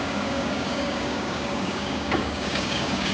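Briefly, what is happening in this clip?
Heavy Cat 395F crawler excavator working: its diesel engine and hydraulics run steadily under a faint held whine.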